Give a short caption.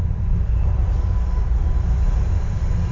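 TTC Line 1 Yonge subway train running at a steady speed: a loud, even low rumble of wheels on rail, with a faint high wheel squeal at times.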